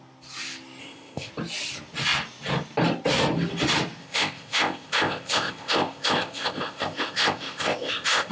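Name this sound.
hand plane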